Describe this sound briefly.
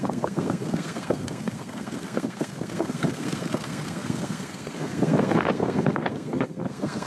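Wind buffeting the microphone while skiing downhill, mixed with skis scraping and hissing over packed, tracked snow.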